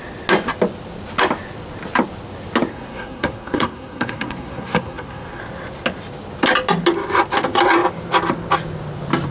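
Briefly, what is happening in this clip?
Irregular sharp plastic clicks and knocks of a flathead screwdriver working against the retaining clips of a Jeep Wrangler JK's plastic fuel filler door housing, pressing the clips in to free the housing.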